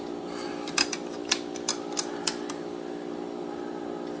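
Light clicks and taps of plastic Snap Circuits parts being handled and fitted onto the plastic base grid, a handful of small clicks over a steady faint hum.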